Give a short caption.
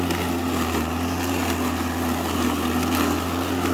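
Makita DLM382 cordless lawn mower, its brushed twin-18 V (36 V) motor and blade whirring steadily while cutting long, overgrown grass. The pitch sags and recovers several times as the motor is loaded by the heavy grass and starts to struggle.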